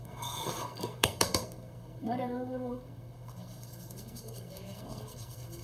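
A few sharp clicks and knocks about a second in, then a short hummed voice sound. After that comes the faint, fast scrubbing of a toothbrush on teeth.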